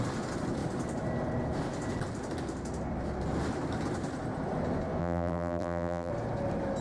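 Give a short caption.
Interior noise of a Scania N94UB Omnidekka double-decker bus under way: its diesel engine and road noise run loud and steady, with rattles from the cabin fittings.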